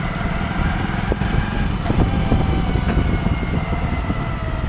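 Motor vehicle engine running steadily, a dense low rumble.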